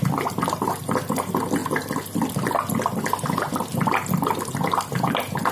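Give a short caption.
Aquarium bubbler in a fish tank, a steady rapid gurgle of many small bubbles popping at the water surface.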